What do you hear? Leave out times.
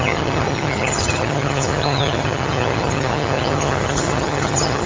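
Forest ambience: a steady background hiss with many short, high-pitched bird chirps and twitters scattered throughout, clustering more densely in a couple of spells.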